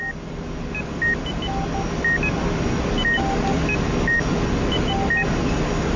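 Hospital patient monitor beeping steadily, a short high beep about once a second with fainter double beeps at other pitches in between, over a low steady hum that fades up from silence at the start.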